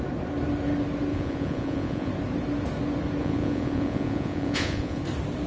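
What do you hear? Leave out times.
Inside an R160A subway car running on elevated track: a steady rumble and hum.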